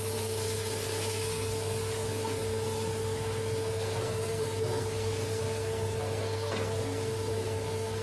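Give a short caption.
Poha (flattened rice) sizzling steadily as it deep-fries in hot oil, a continuous hiss over a steady low hum. A few light clicks of the steel strainer against the pan.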